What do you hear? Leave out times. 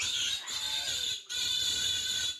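A piglet squeals loudly as it is caught and held up by its hind legs.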